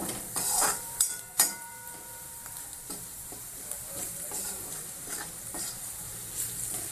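Onion and spice masala sizzling in hot mustard oil in an aluminium kadhai while a metal spatula scrapes and stirs it. About one and a half seconds in, metal strikes the pan with a clang that rings for about a second.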